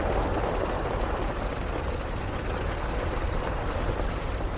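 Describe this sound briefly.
Steady rumble of a vehicle on a gravel road, heard with the camera held out of the window.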